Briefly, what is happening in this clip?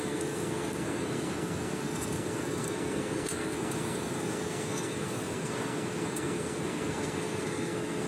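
Steady cabin noise of a jet airliner in flight heard at a window seat.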